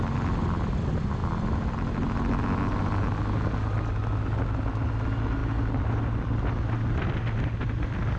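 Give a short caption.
Motor scooter's small engine running under way, its pitch stepping up and down with speed, with a steady rattle of short knocks from a loosely mounted camera shaking on the scooter.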